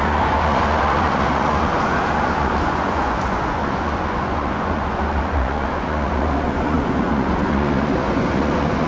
St Petersburg, Russia, Ligovsky Prospekt - Ligovsky Prospekt